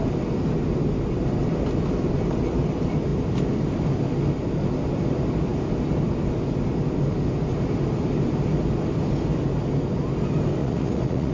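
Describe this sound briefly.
Steady cabin noise of an Airbus A320-232 in descent, heard from inside the cabin behind the wing: the even drone of its IAE V2500 engines with the rush of air along the fuselage and a steady low hum.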